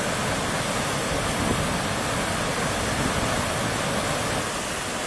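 Steady rushing of white water pouring over the rocks of a waterfall, a little quieter from about four and a half seconds in.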